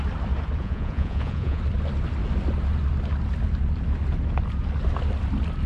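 Wind buffeting the microphone in a steady low rumble, over water lapping against the shore rocks, with a few faint clicks.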